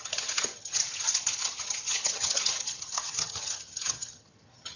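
Clear plastic packaging of a set of metal cutting dies crinkling as hands handle and press the packet, going quiet for a moment near the end.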